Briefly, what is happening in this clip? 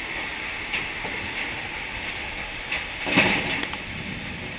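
Heavy monsoon rain pouring down in a high-wind thunderstorm: a steady rush of rain and wind.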